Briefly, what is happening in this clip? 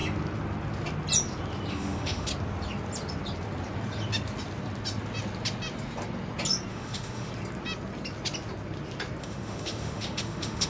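Small flock of zebra finches giving short, high chirping calls, scattered and frequent, thinning out in the later part, over a steady low hum.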